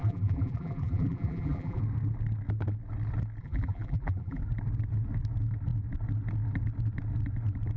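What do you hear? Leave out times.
Steady low rumble of wind and tyre noise on a bike-mounted camera's microphone as a cyclo-cross bike rides over gravel and grass, with frequent knocks and rattles from the bumps.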